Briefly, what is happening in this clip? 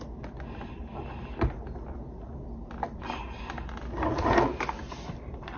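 Scattered clicks and knocks of hard plastic as a visor clip is worked onto the faceguard of a Schutt football helmet.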